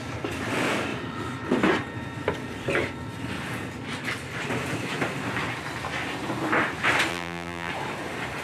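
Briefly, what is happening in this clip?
Irregular clicks, taps and clatter of hands working with fabric, scissors and an industrial sewing machine in a workshop, with no steady stitching rhythm.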